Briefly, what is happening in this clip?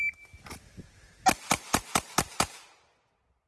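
A shot timer gives a single start beep.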